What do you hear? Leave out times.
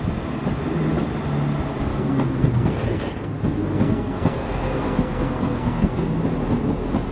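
A CrossCountry Class 170 Turbostar diesel multiple unit pulls into the platform, its diesel engine growing steadily louder as it nears, with the wheels clicking on the rails.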